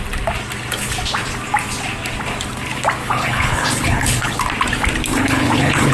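A metal spoon stirring thin fish-sauce dipping sauce in a wooden mortar: liquid sloshing with many small irregular clicks of the spoon against the bowl. Near the end a steadier low hum and hiss grow louder.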